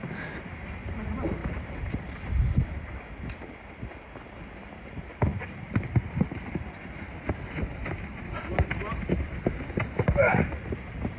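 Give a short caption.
A football being kicked during a small-sided game: scattered sharp thuds at uneven intervals, the loudest late on, with players' shouts in the background.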